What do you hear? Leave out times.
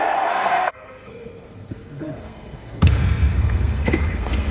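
Table tennis ball knocking back and forth in a rally, over arena crowd noise with spectators shouting.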